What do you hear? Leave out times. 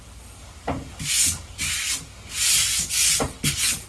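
Hands sliding and rubbing over quarter hides of Ponte Wax waxed leather as they are rolled up and smoothed flat.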